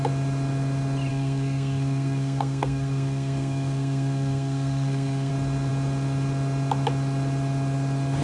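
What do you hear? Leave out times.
Laptop touchpad and keyboard clicks over a steady low electrical hum.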